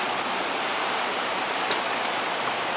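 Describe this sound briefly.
Fast floodwater of a creek in spate, swollen by heavy rain, rushing past in a steady loud roar of moving water.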